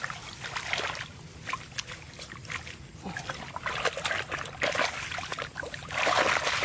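Water splashing and trickling in irregular strokes, heaviest about six seconds in, as when someone works by hand in shallow water catching fish.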